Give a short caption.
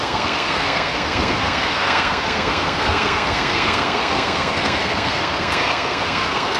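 Steady, noisy roar of a rock-loading plant as a train of hopper wagons creeps under the loading conveyors, with a few brief swells of rushing noise.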